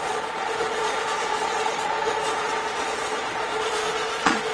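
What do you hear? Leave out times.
Two kettle-style popcorn machines running with their kettles heating: the stirring motors hum steadily and the agitators scrape inside the kettles before the test kernels have popped.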